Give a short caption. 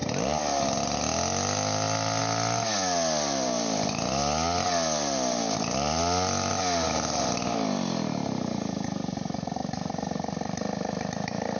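Chainsaw engine revved up and down several times in quick succession, its pitch climbing and dropping with each blip of the throttle.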